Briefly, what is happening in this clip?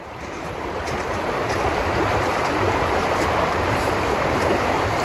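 Shallow stream running over stones, a steady rush of water.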